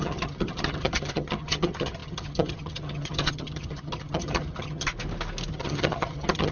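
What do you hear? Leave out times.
Rain falling hard, with many drops striking close by in irregular ticks, over a steady low rumble.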